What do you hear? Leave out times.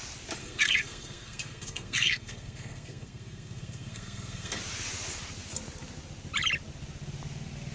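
Caged budgerigars chirping.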